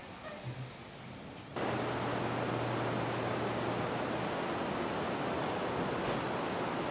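BR Ivatt Class 2 2-6-0 steam locomotive standing at rest, with a loud, steady hiss of steam blowing off from its boiler that starts abruptly about two seconds in.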